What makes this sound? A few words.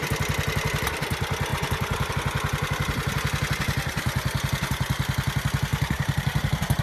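motorcycle engine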